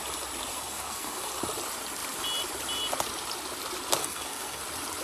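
Shallow muddy stream water running steadily, with a few short sharp knocks and splashes about one, two and a half and three and a half seconds in as the net is worked in the water.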